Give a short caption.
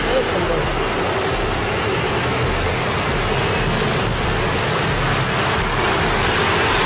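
Dense, steady city traffic noise from cars and trucks on a busy multi-lane avenue, a constant rumble with no single vehicle standing out.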